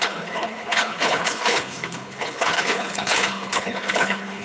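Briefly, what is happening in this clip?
Kawasaki FD620D V-twin engine of a John Deere 6X4 Gator being cranked by its electric starter with the valve covers off, a rapid, uneven mechanical clatter. It turns over without firing, the crank-no-start fault being diagnosed.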